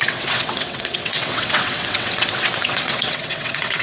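Battered chicken pieces deep-frying in hot oil during their second fry: the oil sizzles steadily with many small scattered pops.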